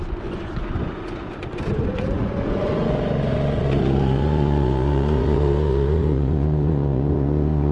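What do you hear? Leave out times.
Yamaha F6 139cc single-cylinder four-stroke outboard revving up.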